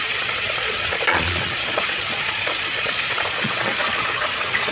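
Pan of tomatoes, garlic and green chillies in water bubbling on the heat, a steady hiss, with one sharp knock about a second in.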